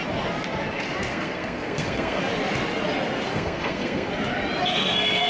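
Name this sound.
whistle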